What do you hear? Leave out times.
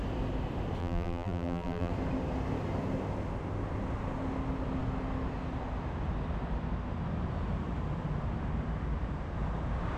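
City road traffic: a steady mix of engine and tyre noise from passing vehicles, with the pitched hum of engines rising and falling as they go by.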